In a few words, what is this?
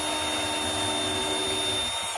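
drill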